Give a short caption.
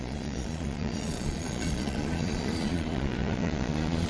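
Freight train cars, mostly covered hoppers, rolling past on a curve: a steady rolling noise of steel wheels on rail.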